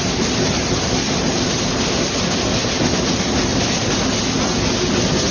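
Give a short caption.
Steam locomotive Ward Kimball (Disneyland Railroad No. 5) under way, heard from inside its cab: a steady, loud rushing noise with no distinct chuffs or beat.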